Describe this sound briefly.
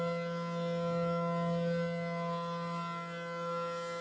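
ACA Allertor 125 rotating outdoor warning siren sounding its steady alert signal: a loud, unwavering chord of several tones. The level swells and fades gently as the horn turns.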